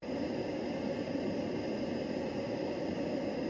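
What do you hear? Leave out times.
Butane torch with a large burner tip firing into a paint-tin furnace to melt aluminium: a loud, steady roar of flame, broken by three abrupt cuts.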